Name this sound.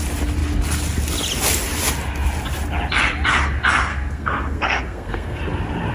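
grass rustle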